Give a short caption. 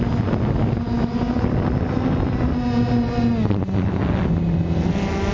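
DJI Phantom 2 quadcopter's four electric motors and propellers running with a steady whining hum, picked up by the GoPro mounted on the drone, with wind rushing on the microphone.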